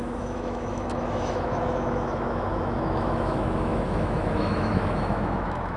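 Electric ducted-fan whine of a Freewing F-22 90 mm RC jet in flight, steady, with a faint high tone that slowly falls in pitch, over a low rumble.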